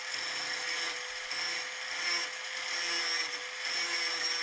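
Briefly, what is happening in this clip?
Electric angle grinder running, its abrasive disc biting into the thin steel of an old handsaw blade with a steady, hissing grind over the motor's whine.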